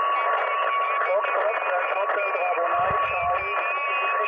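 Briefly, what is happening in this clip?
Shortwave SSB receiver audio from the FT-817 transceiver's speaker, cutting in suddenly just after the operator releases the push-to-talk: thin, narrow-band voices of stations calling over hiss, with a steady whistle of a heterodyning carrier running through it.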